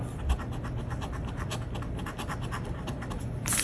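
A coin scraping the scratch-off coating from a lottery ticket held on a clipboard: quick, faint, rapidly repeated rasping strokes.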